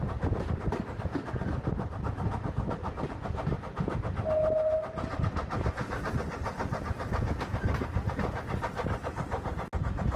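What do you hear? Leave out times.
Heritage railway coaches running along the line, heard from an open carriage window: a steady rumble of wheels on the rails with clattering over the rail joints.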